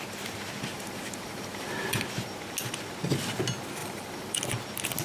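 A few faint, scattered metallic clicks from a gutted ZEISS IKON half euro cylinder whose plug is being pushed in and turned by hand.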